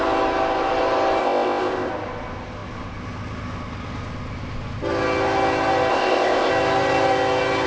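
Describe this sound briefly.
Norfolk Southern GE ES44AC diesel locomotive approaching at the head of a freight train and sounding its air horn.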